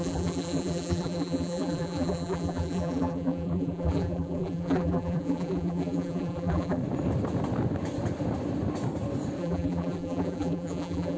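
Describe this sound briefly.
Passenger train running steadily behind a ChME3 diesel shunting locomotive, heard through an open coach window: a loud, continuous rumble of wheels on rail with clattering over the joints.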